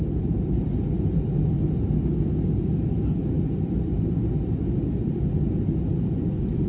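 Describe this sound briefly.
Cabin noise of an Airbus A320-family jet airliner in flight, heard from a window seat: a steady low rumble of engines and airflow.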